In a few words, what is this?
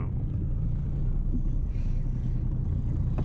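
boat ambience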